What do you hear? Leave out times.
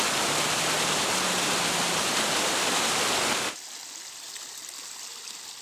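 Rushing water of a small waterfall close by, loud and steady.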